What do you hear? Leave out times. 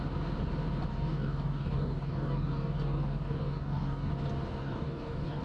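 Inside a LiAZ-5292.65 city bus under way: the diesel engine running and pulling.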